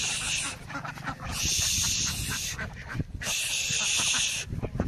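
Ducks at the water's edge, over a high hissing buzz about a second long that comes and goes roughly every two seconds.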